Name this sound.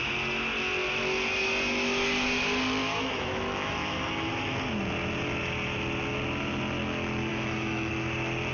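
drag car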